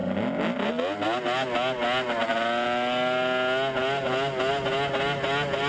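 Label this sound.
snowmobile engine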